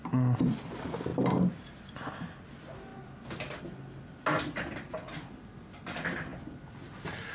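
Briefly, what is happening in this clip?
Hand carving gouges cutting and chipping into linden wood, with several sharp, irregularly spaced clicks and knocks of steel tools on the wood and the wooden bench.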